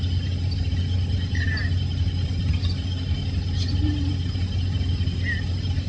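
Steady low hum with a faint hiss from a laptop microphone recording that has been boosted and run through noise reduction; no distinct event stands out.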